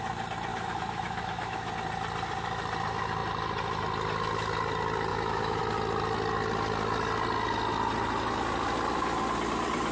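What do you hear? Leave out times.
Tracked tractor's diesel engine running steadily under load while pulling a rotavator through a flooded paddy field, growing gradually louder as it approaches.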